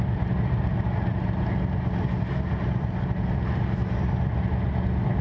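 Demolition derby car's engine idling steadily through open upright headers, a loud low pulsing run that does not rise or fall.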